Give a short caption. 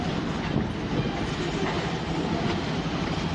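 Norfolk Southern freight train rolling slowly past at close range: cars rumbling and wheels clacking over the rail joints, with the steady drone of a diesel locomotive at the rear of the train as it goes by.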